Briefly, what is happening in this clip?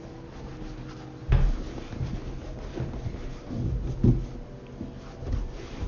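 Fingers rubbing Obenauf's LP, a beeswax-based boot grease, into a leather work boot: soft, scratchy rubbing.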